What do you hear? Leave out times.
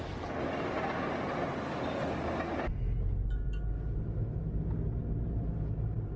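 Loud, dense noise of a busy waste-transfer hall.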